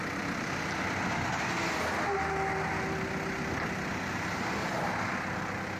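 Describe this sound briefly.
A vehicle engine idling steadily, with a few faint clicks now and then.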